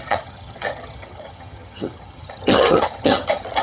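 A man coughs once, loudly, about two-thirds of the way in, among a few light clicks and taps from a Lionel train car being handled and set onto the track.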